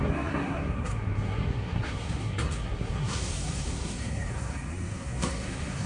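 Steady low background rumble with a few faint clicks, cutting off suddenly about five and a half seconds in.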